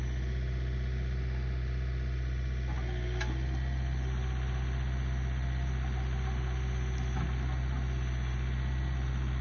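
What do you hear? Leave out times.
John Deere 110 backhoe loader's diesel engine running steadily at idle, with an even low drone.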